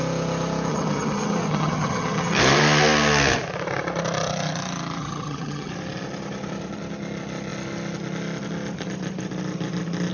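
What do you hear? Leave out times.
Junior dragster engine running with a steady drone.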